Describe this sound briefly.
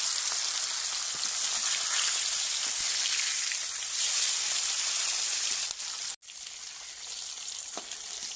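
Katla fish pieces sizzling in hot oil in a kadai: a steady, dense crackling hiss.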